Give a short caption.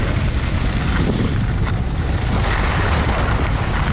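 Loud, steady rush of wind buffeting a GoPro Hero 8's microphone while skiing downhill, mixed with skis sliding over packed snow.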